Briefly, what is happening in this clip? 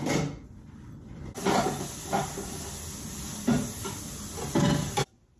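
Ceramic dishes clinking as they are rinsed at a kitchen sink.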